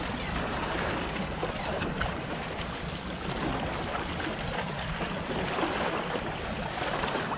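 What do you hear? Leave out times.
Steady wind and water noise, with a few faint ticks.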